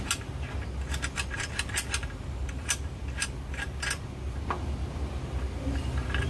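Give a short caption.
Scattered light metallic clicks and clinks from a hand-built steel lever tool for cracking pangium seeds as its lever and pivot bolt are handled and fitted, over a steady low rumble.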